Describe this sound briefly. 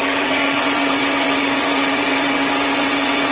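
Built-in electric pump of a SoundAsleep Dream Series queen air mattress running in deflate mode, sucking the air out of the mattress. It makes a steady, unchanging whir like a small vacuum cleaner.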